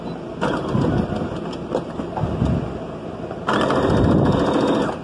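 Electric sewing machine stitching in two short runs, the needle clattering rapidly over a steady motor whine. One run starts just under a second in and lasts about a second and a half; the second, louder run comes near the end. The machine is sewing a bodice to its lining along the armhole seam.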